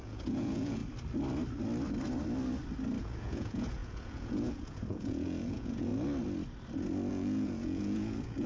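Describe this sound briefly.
Off-road dirt bike engine running hard under racing throttle, its note rising and falling as the rider gets on and off the gas, with a few brief let-offs. Heard close-up from the rider's onboard camera.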